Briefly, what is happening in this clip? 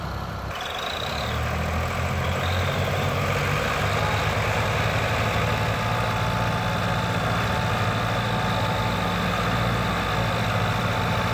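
Diesel tractor engines working hard under load, pulling a loaded trolley that is stuck in mud, in a steady low drone.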